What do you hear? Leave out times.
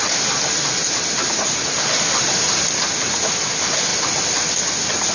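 Waite & Saville steel-die engraving press running steadily, its sheet feeder and stamping mechanism making a continuous, dense mechanical noise.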